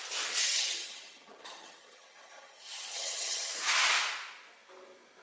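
A steel tape measure being pulled out and drawn along the edge of a steel door panel, making a scraping hiss in two swells, the louder one about four seconds in.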